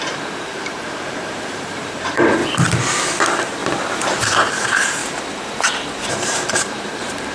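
Handling noise from a Nokia Asha 302 phone on a wooden table. After near silence, a sharp click comes about two seconds in, followed by scattered faint taps and rustles as the phone is worked and turned over.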